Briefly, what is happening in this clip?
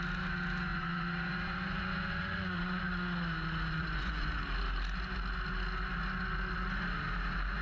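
Legends race car's motorcycle-derived engine heard from inside the car during a race, over steady wind and road rush.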